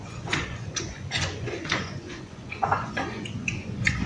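Eating sounds of rice and fish curry eaten by hand: chewing and lip-smacking, heard as irregular short clicks a couple of times a second.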